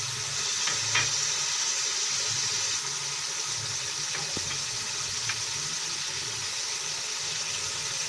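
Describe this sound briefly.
Beef pieces sizzling steadily in hot ghee in an aluminium pressure-cooker pot.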